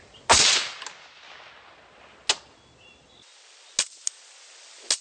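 A single rifle shot from a piston-driven AR-15-style 5.56 rifle, the FMF15, cracking about half a second in with a short echoing tail. Several sharp short clicks follow over the next few seconds.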